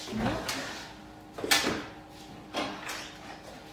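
Footsteps on a kitchen floor and a kitchen unit door opened while a carton is taken out: a few separate knocks and thuds, the loudest a little under two seconds in.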